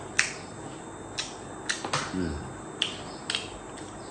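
Eating sounds from a man eating rice with his fingers: about six faint, sharp, separate clicks spread over the few seconds, with a brief low murmur of voice a little after two seconds in.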